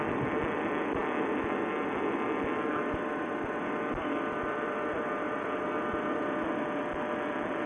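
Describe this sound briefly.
Single-cylinder two-stroke paramotor engine (Vittorazi Moster) running steadily at cruising power in flight, a constant drone.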